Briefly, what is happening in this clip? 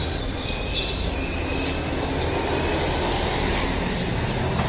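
Steady city street traffic noise: a continuous hum and rush of vehicles on the road below.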